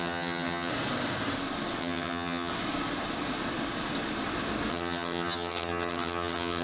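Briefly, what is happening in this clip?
A steady mechanical whir with a few light clicks.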